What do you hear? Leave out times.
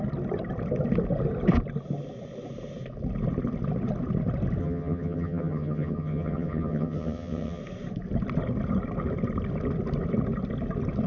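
Underwater bubbling and gurgling from a scuba diver breathing through a regulator.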